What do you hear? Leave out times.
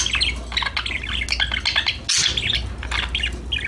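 Two budgerigars chattering and warbling: a dense, continuous stream of rapid high chirps and squeaks.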